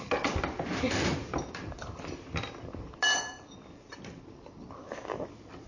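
Small hard objects clattering as they are handled: quick clicks and taps, then one sharp, ringing clink about three seconds in.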